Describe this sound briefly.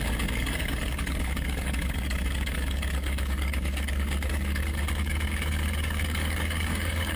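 P-51 Mustang's liquid-cooled V-12 engine being started, heard from the cockpit.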